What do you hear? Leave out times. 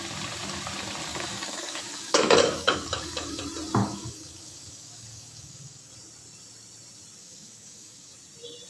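Blended spinach paste hitting a hot oiled iron kadai and sizzling loudly, easing to a gentler frying hiss as it settles.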